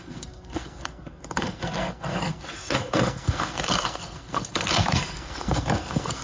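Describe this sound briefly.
A cardboard shipping box being opened by hand: packing tape tearing and cardboard flaps scraping and rubbing, with irregular sharp knocks of the box being handled.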